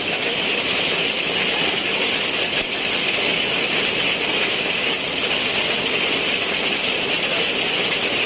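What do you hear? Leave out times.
Heavy rain falling in a steady downpour, with streams of water running off a roof edge.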